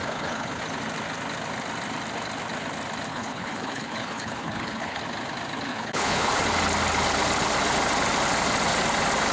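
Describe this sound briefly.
Heavy diesel truck engines running steadily at idle.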